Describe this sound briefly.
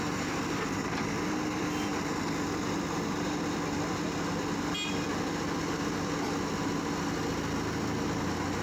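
JCB backhoe loader's diesel engine running steadily and loudly while the machine works, its low tone shifting a little as it manoeuvres and lifts its loader bucket.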